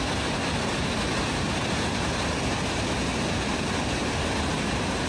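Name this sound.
weir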